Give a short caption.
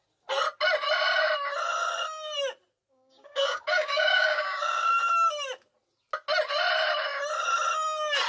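A rooster crowing again and again.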